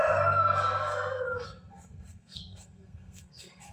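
A rooster crows once, a loud, drawn-out call that ends a little under two seconds in. After it come faint, short scratchy sounds of gloved hands working wet cement mortar.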